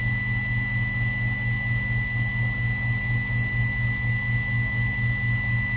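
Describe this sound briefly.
Steady high-pitched pure tone over a low hum from an IRS2092 class D amplifier test bench, the amplifier driven near full output with a 1 kHz sine into dummy load resistors.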